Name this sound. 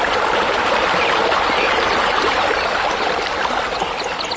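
water feature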